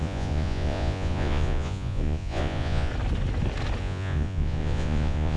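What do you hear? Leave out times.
Wind buffeting the camera microphone on a mountain bike descending a dirt trail at speed, with tyres rolling on dirt and the bike rattling over bumps.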